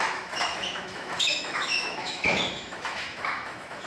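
Table tennis balls clicking off bats and bouncing on tables, with several rallies going at once. The quick, irregular knocks each carry a short high ping, and one heavier knock falls a little past halfway.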